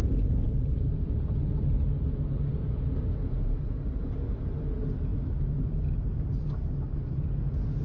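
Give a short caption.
Daihatsu Tocot kei car on the move: steady low rumble of road and tyre noise with its small three-cylinder engine humming underneath, the engine note drifting gently up and down with speed. A few faint ticks and clicks come through now and then.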